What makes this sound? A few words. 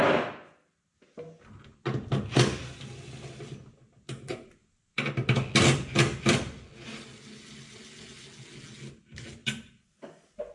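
cordless drill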